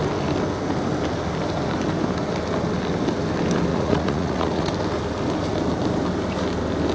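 HO-scale model train running along the track, heard from a camera car riding on it: a steady motor and wheel rumble with faint, irregular clicks as the wheels pass rail joints and turnouts.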